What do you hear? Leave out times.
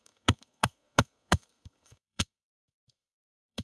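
Small axe chopping and splitting wood for kindling. Two single blows come first.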